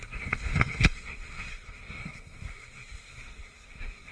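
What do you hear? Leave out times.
Mountain bike ridden down a dirt trail, heard from a camera mounted on the rider or bike: repeated rattling knocks from bumps jarring the bike, over steady tyre and wind rush.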